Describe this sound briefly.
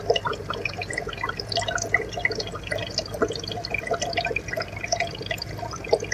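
Aquarium water bubbling and trickling steadily: a dense patter of small drips and pops over a low steady hum.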